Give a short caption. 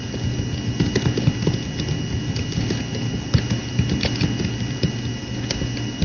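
Light, irregular clicking of typing on a computer keyboard, over a steady low hum.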